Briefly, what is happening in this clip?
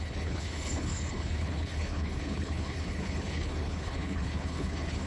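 HO-scale model freight cars rolling past on the track, a steady rumble and rattle of their wheels over the rails.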